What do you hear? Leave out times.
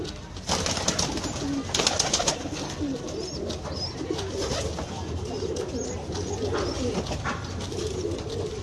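Domestic pigeons cooing over and over, low and soft, in a wire-mesh coop.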